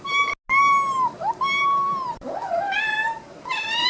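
A cat meowing repeatedly: about five high, drawn-out meows in quick succession, each bending in pitch. The fourth is lower and rises.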